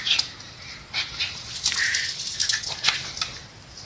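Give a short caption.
A Chihuahua scrambling about on a bed: its paws scratching and the bedding rustling in short, scratchy bursts and light clicks.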